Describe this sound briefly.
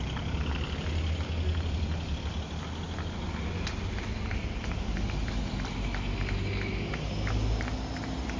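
Engines of cycling team cars running as they creep up a steep street in a convoy, a steady low hum.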